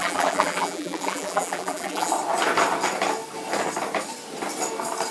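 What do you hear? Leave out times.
Plastic ball rolling and rattling around a Catit play-circuit track as a kitten bats at it, a rumbling run that swells in stretches with irregular clicks and knocks against the plastic.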